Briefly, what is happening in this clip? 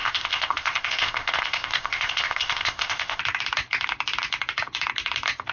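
Fast, continuous typing on an Owlab Mr.Suit mechanical keyboard with KTT FBB F1 switches lubed with Krytox 205g0, GMK doubleshot ABS keycaps and EPT plate foam. A few faint clicks come first.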